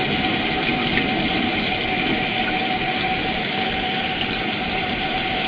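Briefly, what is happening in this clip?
Tap water running steadily into a sink: an even hiss with a faint steady whine under it.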